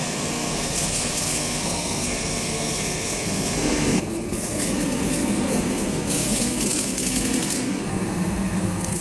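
CNC plasma cutting and drilling machine running: a steady hiss of air over a low mechanical hum, with the hiss coming and going several times.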